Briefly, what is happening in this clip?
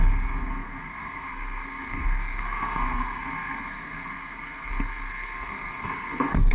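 Old Town Pack Angler canoe dragged hull-down over grass and rough ground.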